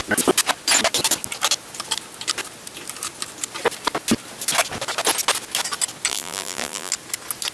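Irregular light clicks, taps and rattles of parts being handled as the red top cover is lifted off a Saab 2.3 engine to get at the spark plugs.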